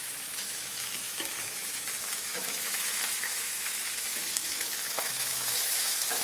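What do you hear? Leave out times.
Fish fillets frying in butter and oil in a nonstick pan: a steady sizzle.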